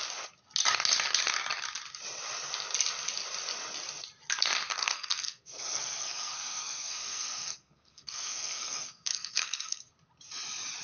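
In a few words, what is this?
spray paint can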